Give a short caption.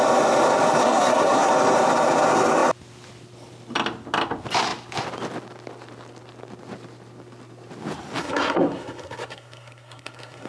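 Handheld gas torch flame running with a steady roar as it heats a rusted truck cab mount bolt.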